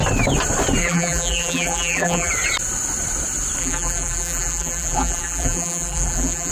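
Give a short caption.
Many short, high, falling chirps from birds, overlapping, over frequent rustling and knocks.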